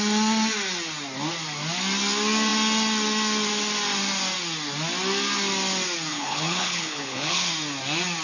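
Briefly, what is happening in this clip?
Two-stroke carving chainsaw cutting into wood. The engine revs up hard and drops back again and again as the throttle is worked through short carving cuts, with the chain rasping through the wood.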